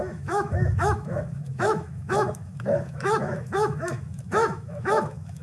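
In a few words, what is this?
dog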